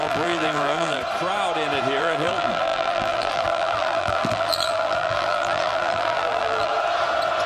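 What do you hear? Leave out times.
A basketball being dribbled on a hardwood court over a steady murmur of a large arena crowd.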